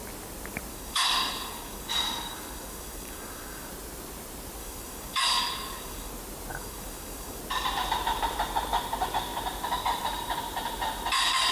Fen Covert, Suffolk, UK - Evening phesants and buzzard; the woodland darkens
A damp, chilly January evening - pheasants squabble before roost, crows chat to each other and a buzzard mews overhead
Halesworth, UK, January 2018